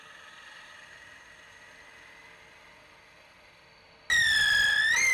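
Wood lathe spinning a turned wooden piece while a twist drill bit in a drill chuck bores through its centre: a steady low running noise, then about four seconds in a loud, high squeal as the bit rubs in the hole, rising in pitch just before it stops.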